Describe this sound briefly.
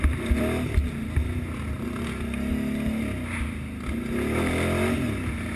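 Utility ATV's engine running hard under race load, revving up and down over and over as the throttle is worked through the turns, with the rattle of the machine over rough ground.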